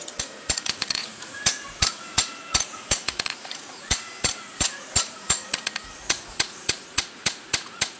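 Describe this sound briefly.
Hand hammer striking a leaf-spring steel cleaver blade on a steel anvil block.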